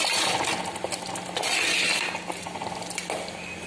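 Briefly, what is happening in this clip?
A metal ladle stirring curry in a clay pot: a few irregular scraping strokes against the pot.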